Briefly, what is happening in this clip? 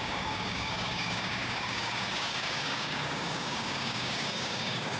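Train passing close: a RoLa rolling-highway freight train of low-floor wagons carrying lorries rolls by with a loud, steady rumble of wheels on rail, with a clatter as each wagon passes.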